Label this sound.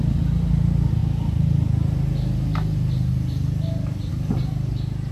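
engine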